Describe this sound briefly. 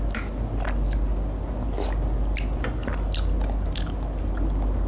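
Close-up eating sounds: a person chewing and slurping Korean instant ramyun noodles, with scattered sharp clicks of a metal spoon and wooden chopsticks against the bowl, over a steady low hum.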